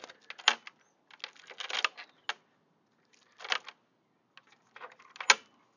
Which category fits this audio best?
Sound effects > Other mechanisms, engines, machines